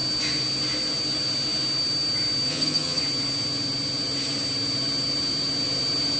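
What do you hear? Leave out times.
4-axis CNC milling machine cutting a pattern into a metal roller with a small end mill under flood coolant: steady machining noise with a high whine held at one pitch.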